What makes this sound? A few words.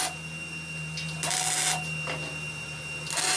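MIG welder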